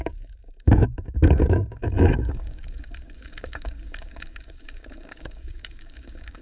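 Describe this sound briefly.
Water splashing and gurgling against a small boat, with irregular bumps and knocks, as a bubo fish trap is set into the water.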